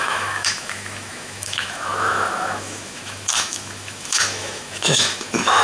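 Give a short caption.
A long draw on an e-cigarette.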